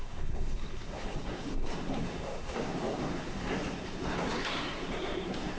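Handling noise from a hand-held recording device being moved and turned: a low rumble with knocks and rustles, loudest about half a second in, and scattered knocks and shuffling from people moving about in the room.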